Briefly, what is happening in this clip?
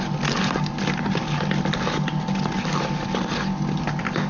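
Two wooden spatulas tossing fried chicken in thick red seasoning sauce in a plastic bowl, clicking and knocking irregularly against the bowl and each other, over a steady background hum.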